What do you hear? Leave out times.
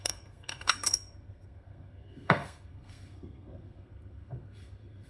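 Small hard objects and packaging being handled: scattered clicks and knocks.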